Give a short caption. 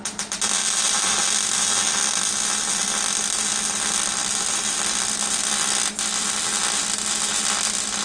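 Electric arc welding of a steel post to a steel plate.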